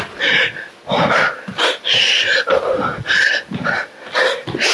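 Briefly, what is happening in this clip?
A woman breathing hard while doing burpees.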